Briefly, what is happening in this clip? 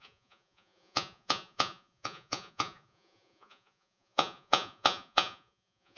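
Hand hammer striking red-hot steel bar on an anvil, in quick bursts of three to five blows with a bright ring and short pauses between bursts.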